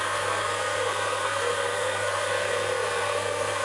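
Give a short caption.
Mini lathe running steadily, a constant motor whine with its gear noise, while a homemade carbide-tipped 6 mm boring bar cuts inside a hard steel tube.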